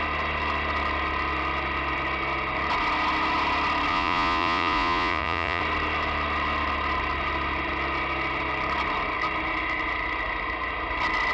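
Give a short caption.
Motorcycle engine running while riding, heard from on board, its pitch rising and falling several times with the throttle through the bends, over a steady rush of wind and road noise.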